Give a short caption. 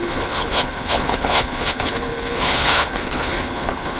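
Paper and cardboard being handled against a thin metal photo frame as the backing is fitted: light taps, rubbing and a brief rustle, over a steady faint hum.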